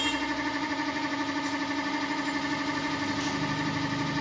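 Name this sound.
air compressor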